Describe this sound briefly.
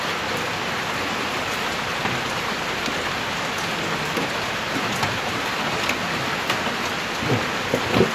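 Steady rain.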